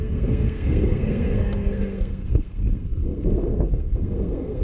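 Engine of an off-road racing 4x4 running as it crosses the field, a steady tone heard in the first half, under heavy wind buffeting on the microphone.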